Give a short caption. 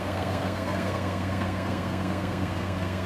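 Crown Sumo rice combine harvester running steadily while cutting and threshing rice, with a continuous engine and machinery drone.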